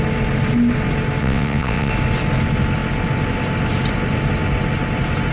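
New Holland tractor's diesel engine running steadily as the tractor drives across a field, heard from inside the cab as a low drone.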